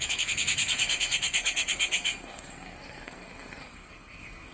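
A high, rapidly pulsed animal trill, about eleven pulses a second, lasting about two seconds and then stopping, with faint bird chirps around it.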